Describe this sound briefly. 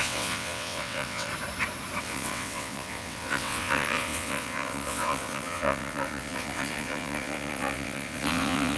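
Dogs panting faintly, with small scattered scuffling sounds.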